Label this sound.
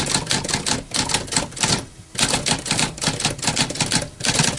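typewriter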